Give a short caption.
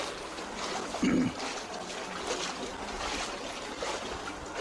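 Footsteps wading through shin-deep floodwater, each stride splashing and sloshing in a steady walking rhythm.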